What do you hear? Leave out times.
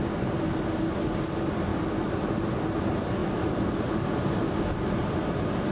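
Steady road noise inside a 2014 Kia Forte5 cruising at highway speed: tyre and engine noise with a steady hum running through it.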